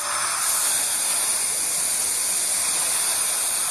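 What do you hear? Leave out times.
A 1300-watt household vacuum cleaner drawing air through an Ozon carburettor to simulate engine vacuum: a steady hiss of rushing air.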